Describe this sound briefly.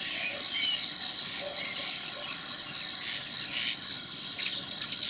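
Crickets chirping in a steady chorus, with faint scattered chirps above it.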